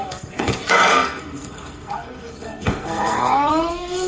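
A sharp knock about a second in and a smaller click near three seconds as a pizza cutter is handled at a stone counter. A drawn-out, slowly rising voice sound follows near the end.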